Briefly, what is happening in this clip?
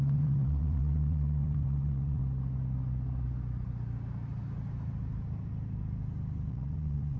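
Dodge Challenger R/T's 5.7-litre Hemi V8 heard from inside the cabin while driving.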